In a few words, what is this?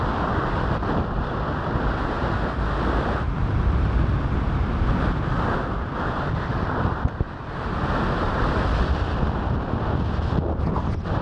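wind noise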